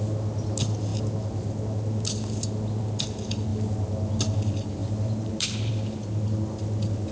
20220215.digging.under.01
Someone digs, with overheading helicopter noise. Matched Stereo Pair (Clippy XLR, by FEL Communications Ltd) into Sound Devices Mixpre-3
aircraft, army, digging, engine, field-recording, helicopter, military, trench, war